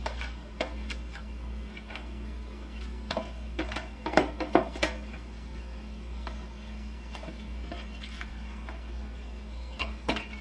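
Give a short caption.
A metal spoon clinking and scraping against a mixing bowl as a cheesecake topping is spooned over a crust in a pan. The clicks come in scattered clusters.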